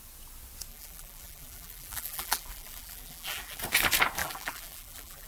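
Pages of a picture book being turned by hand: a few soft paper rustles and flaps, the clearest about two seconds in and again around four seconds in.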